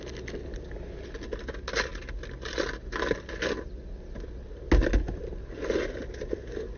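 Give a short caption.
Scattered small clicks, jingles and scrapes of things being handled over a steady low hum.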